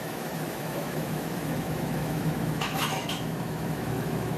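A metal utensil clattering briefly against dishes about three seconds in, a few quick knocks, over the steady machine hum of a commercial kitchen.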